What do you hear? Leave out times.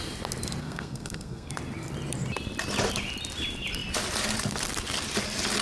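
Open wood fire of burning birch logs crackling.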